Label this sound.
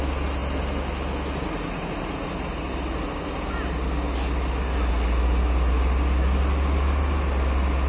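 truck engine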